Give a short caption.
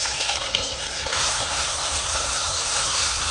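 A few short scrubbing strokes of a toothbrush on a metal saw housing.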